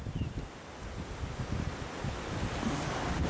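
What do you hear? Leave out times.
Gusts of wind buffeting the camera microphone with an uneven low rumble.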